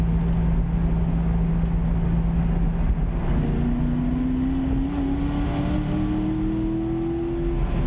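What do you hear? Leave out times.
2009 Corvette Z06's 7.0-litre V8, heard from inside the cabin, accelerating hard through the gears.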